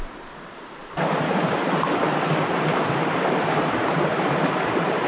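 River water rushing: a loud, steady rush that comes in suddenly about a second in, after a quieter stretch of faint background noise.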